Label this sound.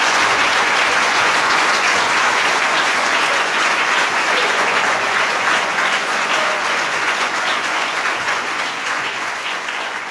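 applause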